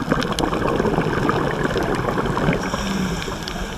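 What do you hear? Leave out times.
Scuba diver's exhaled bubbles heard underwater: a muffled, gurgling rush in two long swells with a lull between, and faint scattered clicks.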